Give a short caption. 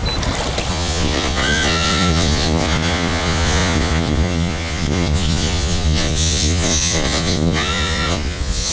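Wind buffeting the microphone and a low rush of water as a small aluminium boat moves under power.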